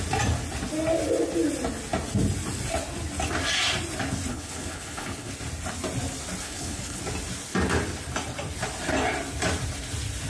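Tap water running into a stainless-steel sink while a large metal tray is scrubbed with a sponge. The tray knocks against the sink a few times, the loudest clank about seven and a half seconds in.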